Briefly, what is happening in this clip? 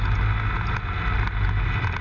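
Snowmobile engine running steadily as the sled rides along over packed snow.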